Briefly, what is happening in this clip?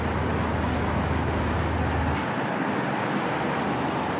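Busy urban road traffic: a steady wash of passing cars and engines, measured at about 85 decibels at the roadside.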